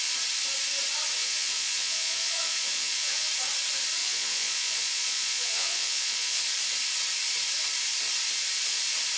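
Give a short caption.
Moore No. 3 jig grinder running, its high-speed grinding head giving a steady high-pitched hiss with faint constant tones underneath.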